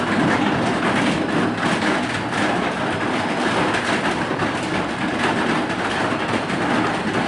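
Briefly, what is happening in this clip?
Loud steady rushing noise, even and unbroken, with no clear separate events in it.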